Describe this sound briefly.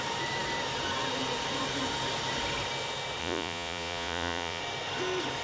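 Creality CR-10 3D printer running mid-print: a steady whir from its cooling fans, with the stepper motors giving short whining tones that change pitch as the print head moves.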